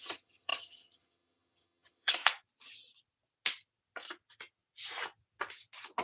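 A printed paper bookmark being handled and folded in half: a series of short paper rustles and crinkles.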